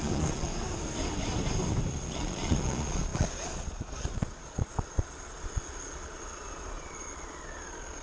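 Traxxas Unlimited Desert Racer RC truck driving hard over grass, its motor whining with a thin high steady tone and rough rumble, then a few sharp knocks about five seconds in as it crashes and tumbles. Afterwards a falling whine as the motor and wheels spin down with the truck on its side.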